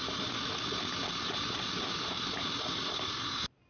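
Rice flour batter cooking in sugar syrup in a metal kadhai, with a steady sizzling hiss, while a metal spatula stirs it and clicks against the pan about four times a second. The sound cuts off suddenly near the end.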